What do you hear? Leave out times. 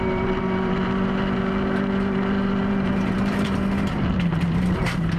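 Rally car engine heard from inside the cabin, pulling hard on a gravel stage.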